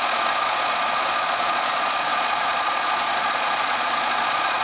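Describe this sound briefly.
1982 Phillips gun drilling machine running steadily while its spindle head feeds slowly along the ball screw: an even mechanical hum with a steady high whine, unchanging throughout.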